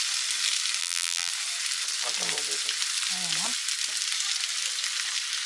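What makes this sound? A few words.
frying pork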